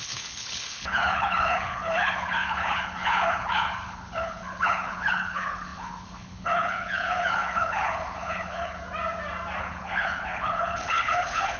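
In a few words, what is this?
beagles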